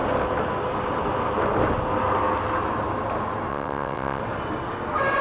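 Honda Activa scooter's small engine running with road and wind noise as the scooter slows and comes to a stop. A brief pitched tone sounds near the end.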